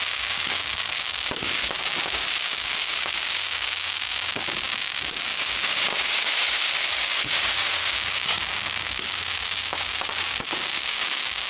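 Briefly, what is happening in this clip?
Aerial fireworks bursting at close range: a dense, steady crackling hiss, with many sharp bangs and pops scattered irregularly throughout.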